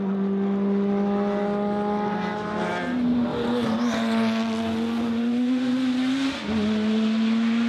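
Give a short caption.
Turbocharged race car engine running hard through the gears.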